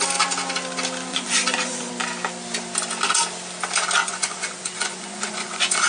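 Small metallic clicks and taps of a screw and nut being threaded together by hand through a metal computer case wall, with one sharper click about three seconds in and a cluster of clicks near the end. A faint steady hum runs underneath.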